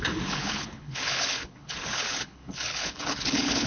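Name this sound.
metal scraping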